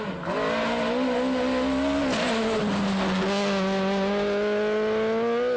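Peugeot 208 rally car's engine pulling hard under acceleration. The pitch climbs, drops with an upshift about two seconds in, then climbs slowly again.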